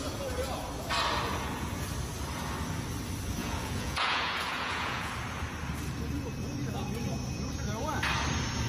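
Workshop noise: a steady low hum with voices in the background. A single sharp bang comes about halfway through, and short bursts of noise come near the end.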